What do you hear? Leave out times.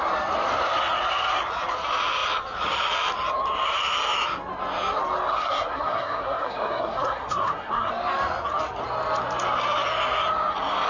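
A crowded flock of white laying hens clucking and calling without a break, many voices overlapping.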